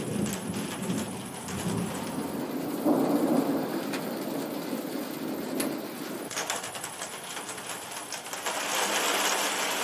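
A thunderstorm: steady rain with thunder rumbling, the loudest roll about three seconds in. The rain grows louder near the end, and a low steady hum comes in shortly before the end.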